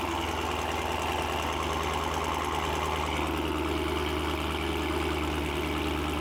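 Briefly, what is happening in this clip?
2013 Dodge Challenger SRT8 392's 6.4-litre Hemi V8 idling steadily through its Corsa exhaust, heard close to the tailpipes. It is still at its raised idle just after start-up, loud before it settles down.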